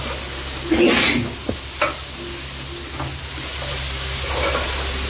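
Chopped onions frying in oil in a metal pot, stirred with a spatula: a steady sizzle, with a louder burst about a second in and a couple of light spatula knocks against the pot shortly after.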